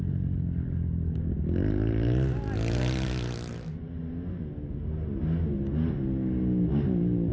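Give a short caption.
Racing quad ATV engines revving hard as the quads pass on a dirt track. The pitch climbs and falls again and again with throttle and gear changes, loud throughout, and the engine note breaks off and changes abruptly a couple of times.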